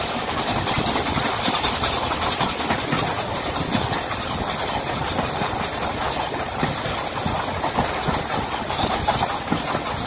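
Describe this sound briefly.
Steady rush of air and running noise from a steam-hauled train at speed, heard through an open carriage window, with the USATC S160 2-8-0 steam locomotive working at the head of the train.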